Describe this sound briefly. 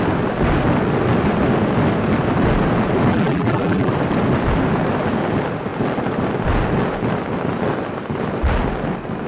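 Daytime fireworks display: a continuous dense barrage of crackling bangs from bursting shells and firecrackers.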